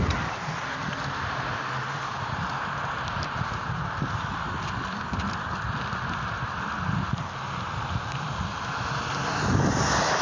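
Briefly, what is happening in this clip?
Road traffic passing.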